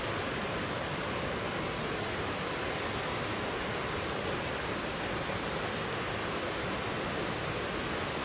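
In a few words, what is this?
waterfall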